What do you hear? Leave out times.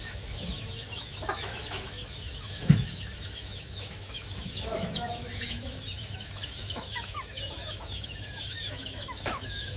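A small flock of chickens: chicks peeping continually in short, high chirps while hens cluck now and then, with a few louder, sharper calls standing out.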